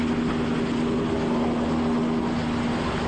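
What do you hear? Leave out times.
Helicopter hovering close overhead: steady rotor and engine noise with a constant low hum.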